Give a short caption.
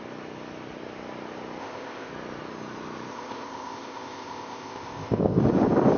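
A steady motor drone with several held tones.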